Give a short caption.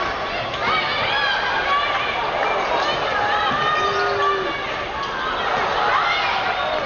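Live basketball game sound on a hardwood court: the ball dribbling, sneakers squeaking and players' and spectators' voices mixing in the arena.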